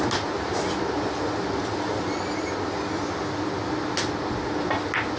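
Snooker shot: about four and a half seconds in, the cue tip taps the cue ball and a fraction of a second later the cue ball clicks against a red. Before it, only a steady low room hum and a couple of faint clicks.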